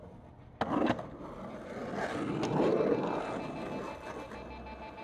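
Skateboard landing a drop off a high wall: two sharp slaps about half a second in as the board and wheels hit the pavement, then the wheels rolling away, swelling and then fading over a few seconds.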